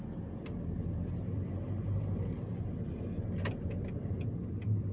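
Car driving slowly, heard from inside the cabin: a steady low engine and road hum, with a few light clicks in the second half.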